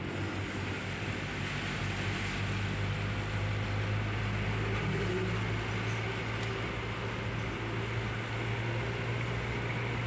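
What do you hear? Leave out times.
Car engine and tyre noise heard from inside the cabin while driving: a steady low hum.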